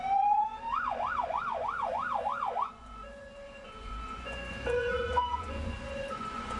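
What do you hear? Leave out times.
Fire engine sirens responding to a call, heard from inside the cab.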